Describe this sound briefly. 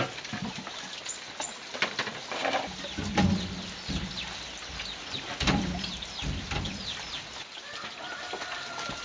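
Clinks and knocks of a knife and meat being handled in a metal cooking pot, with some dull thumps.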